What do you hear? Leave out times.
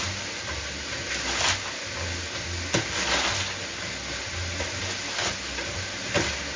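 Knife cutting crisp romaine lettuce on a cutting board.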